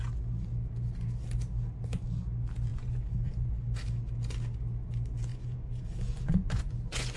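Trading cards being handled: cards sliding against each other and set down on a desk, making soft swishes and light clicks, a little louder near the end, over a steady low hum.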